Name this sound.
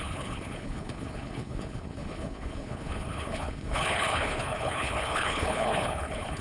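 snowboard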